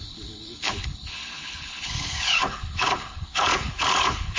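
Power drill driving a screw into a wooden 2x6 board: the motor whines up in pitch, then runs in about five short bursts as the trigger is pulsed.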